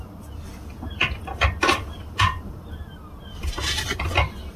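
Metal parts of a pillar drill and its table being handled while the drill is stopped: four separate sharp clicks and knocks in the first half, then a brief clattering rattle near the end.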